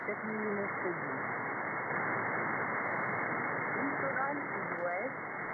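Shortwave upper-sideband receiver audio from the Canadian Coast Guard marine weather broadcast on 2749 kHz. A faint voice reading the broadcast sits under steady static hiss, with the sound cut off above about 2 kHz.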